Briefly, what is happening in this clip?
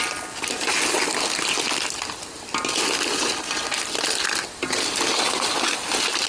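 Blue swimmer crabs being gently tossed in tamarind sauce in a frying pan with a utensil: irregular light scraping and clattering of crab shells and utensil against the pan.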